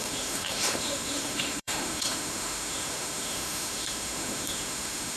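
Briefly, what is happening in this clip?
Steady high-pitched insect drone, with scattered sharp clicks and cracks from handling and eating a spit-roasted chicken: tearing the crisp skin and meat and chewing.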